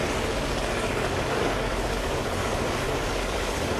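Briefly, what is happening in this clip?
Freight train cars rolling steadily over a level crossing, a continuous rumble of wheels on rail.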